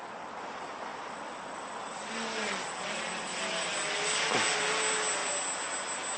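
Walkera Hoten-X quadcopter's brushless motors and propellers whirring in flight. Several tones shift up and down in pitch as it manoeuvres, louder in the middle, with a quick upward sweep about two-thirds of the way through.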